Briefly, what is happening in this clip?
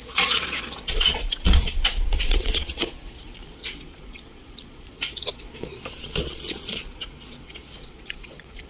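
Potato chips crunched and chewed close to the microphone.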